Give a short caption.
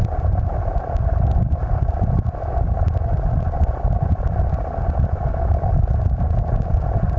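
Steady, muffled low rumble of stream water flowing over a gravel bed, heard through a camera submerged in an underwater housing.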